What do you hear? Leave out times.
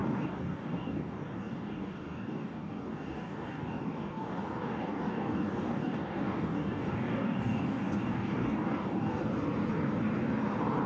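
F-16 fighter jet engines running on the flightline.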